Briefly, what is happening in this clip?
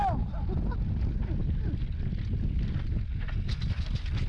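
Wind buffeting the microphone of a helmet-mounted camera on a mountain bike descending dirt singletrack, a loud steady rumble with scattered clicks and knocks from the bike over rough ground.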